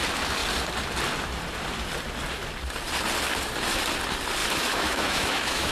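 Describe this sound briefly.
Leafy branches and undergrowth rustling as they are handled and pushed through.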